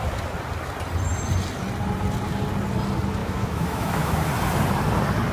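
City street traffic heard from a bicycle: the low, steady hum of motor vehicle engines running close by.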